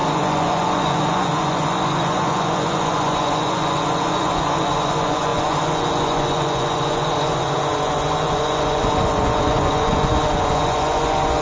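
Walkera Voyager 3 quadcopter's electric motors and propellers whining steadily in flight, heard from the camera mounted on the drone. A rougher low rumble joins about nine seconds in.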